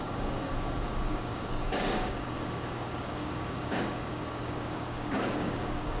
Manitou Ave, Manitou Springs, CO, USA - Restaurant Kitchen Atmosphere
kitchen shuffling, doors opening and closing. Faint sounds of people talking in Spanish. Appliance hums throughout recording. Talking gets louder, a woman chuckles. Middle of the day, so not too busy. More talking and cooking, pans clanking. Car pulls up behind the restaurant.